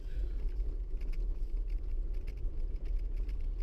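Toyota Land Cruiser 80 Series (HDJ80) heard from inside the cab as it crawls over a rocky track: a steady low rumble of the turbo-diesel and running gear, with scattered knocks and rattles as the wheels go over stones.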